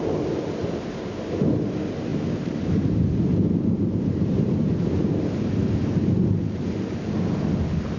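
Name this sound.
thunder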